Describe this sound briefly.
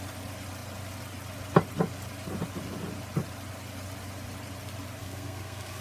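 Ground chicken frying gently in a nonstick skillet, wet with the juices it has released, over a steady low hum.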